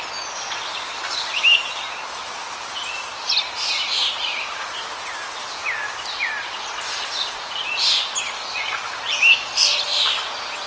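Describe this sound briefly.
Birds chirping and calling: many short, high chirps and quick sweeping notes, scattered throughout over a steady background hiss.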